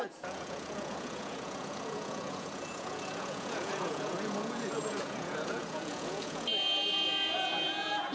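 Outdoor street-protest crowd noise: many voices at once, mixed with vehicle horns. About seven seconds in, the sound cuts abruptly to a brighter mix with high steady tones.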